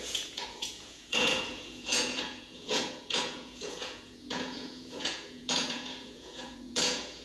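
Flexible hose's connector nut being turned onto a chrome angle valve: a run of sharp metal clicks, about one or two a second, each with a short ringing tail.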